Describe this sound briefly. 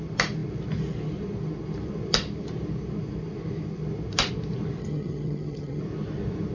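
Copper-tipped pressure flaker pressing flakes off the edge of a raw flint point.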